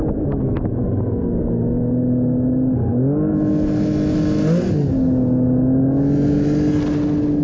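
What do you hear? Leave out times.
Arctic Cat snowmobile engine running under way, its pitch dipping and climbing several times as the throttle is eased and opened.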